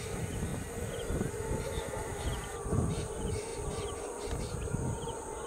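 Outdoor ambience: a steady insect buzz and a steady hum over a low, uneven rumble, with a few small chirps.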